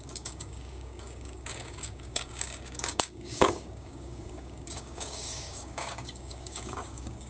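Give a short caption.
A plastic model-kit sprue being handled and a part cut free with sprue cutters: a scatter of light plastic clicks and rattles.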